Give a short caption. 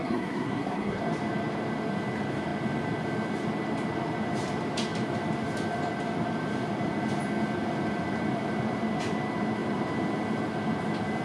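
Electric tram running along its track, heard from inside the car: a steady rumble with a high whine and a few scattered clicks.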